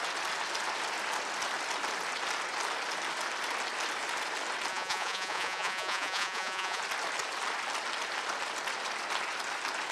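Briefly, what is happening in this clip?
Large audience applauding at length, breaking out suddenly and going on steadily and loudly.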